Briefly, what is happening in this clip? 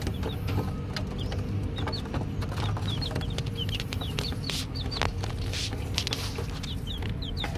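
Many newly hatched chicks peeping, a constant overlapping chorus of short high cheeps, over a steady low hum.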